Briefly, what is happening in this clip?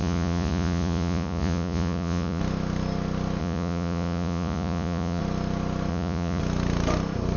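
Small gas engine of a Wallenstein WXR545PL towable hydraulic log splitter running steadily, its note shifting several times as the hydraulic ram works.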